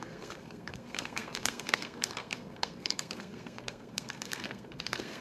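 Crinkly snack pouch of peanut butter cups being pulled and crumpled by hands trying to get it open, a rapid, uneven run of sharp crackles. The bag is resisting: its cut was not made low enough to open it.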